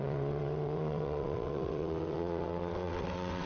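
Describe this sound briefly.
Several small 90 cc pit bike engines racing together, each repeatedly rising in pitch as it revs up and dropping back as it shifts or slows, the overlapping engine notes at different pitches.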